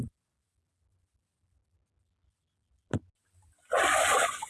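Dead silence broken by two short clicks, one at the start and one about three seconds in. Near the end, a steady hiss of water sloshing comes in.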